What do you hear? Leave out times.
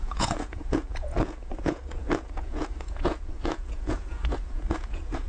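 Crunching and chewing of candied sesame walnuts.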